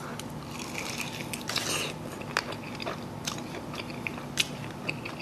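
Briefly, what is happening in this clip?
Close-miked eating of chicken wings: wet chewing and mouth clicks scattered throughout.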